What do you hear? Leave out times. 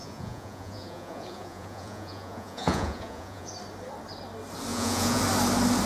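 Narrow-gauge steam tank locomotive of the Isle of Man Railway moving off with steam escaping from its cylinder drain cocks.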